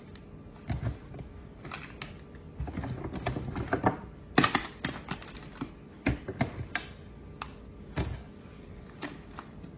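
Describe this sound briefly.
Raw potato chunks dropped by hand, one after another, into a foil-lined baking pan: irregular light clicks and taps on the aluminium foil, some with a soft thud.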